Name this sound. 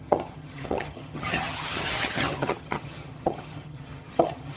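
footsteps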